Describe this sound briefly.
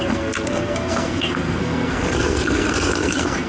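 Eating sounds from a bowl of clam knife-cut noodle soup: noodles and broth slurped from chopsticks and the bowl.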